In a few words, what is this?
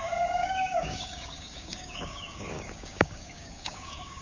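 rooster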